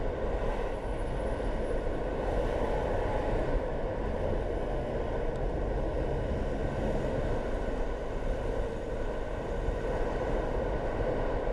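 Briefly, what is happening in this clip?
Car driving on city roads.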